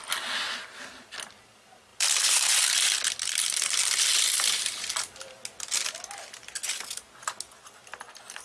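Clear plastic bag crinkling loudly for about three seconds as a wristwatch is unwrapped from it, then scattered light clicks as the watch and its metal mesh strap are handled.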